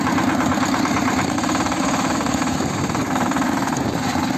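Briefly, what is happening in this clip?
Kirloskar MegaT 15 power tiller's single-cylinder diesel engine running steadily as the tiller is driven along in high gear.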